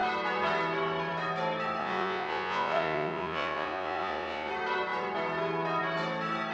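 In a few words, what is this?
church bell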